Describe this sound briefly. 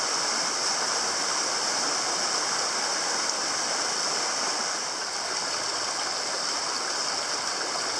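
Mountain stream rushing over rocks, a steady noise throughout.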